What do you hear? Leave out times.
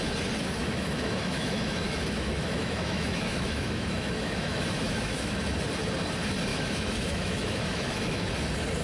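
Tank cars of an oil train rolling steadily past, a continuous rumble and rattle of steel wheels on the rails.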